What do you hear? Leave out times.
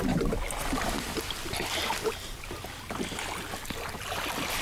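Hobie fishing kayak moving off from a dock.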